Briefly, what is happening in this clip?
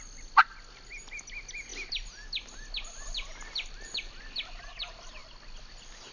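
Wild turkeys calling: several rapid series of evenly spaced notes, gobbling from toms.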